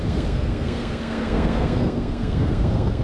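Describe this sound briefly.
Wind buffeting the microphone over water rushing and splashing along the hull of a J/120 racing sailboat under sail.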